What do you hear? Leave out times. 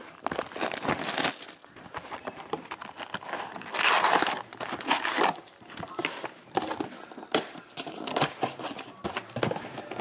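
Panini Contenders Football hobby box being opened by hand and its foil-wrapped card packs lifted out and stacked: irregular crinkling and rustling of the packs against the cardboard.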